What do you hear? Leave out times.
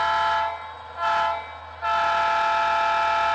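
HO-scale Southern Pacific diesel locomotive's onboard sound system: the diesel engine running steadily.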